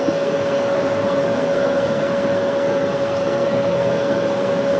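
Alpicool portable car fridge with an LG compressor running, heard close up at its vent: an even fan hiss with a steady mid-pitched hum.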